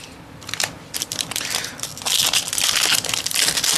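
Foil wrapper of a 2024 Topps Update baseball card pack being torn open and crinkled by hand, starting about halfway through, after a small click.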